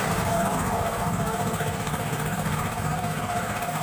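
A small engine running steadily, with a fast even pulsing and a thin steady tone over it.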